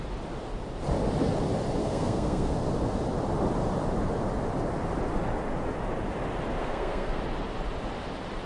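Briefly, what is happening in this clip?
Small ocean waves breaking and washing up a sandy beach, a continuous surf wash.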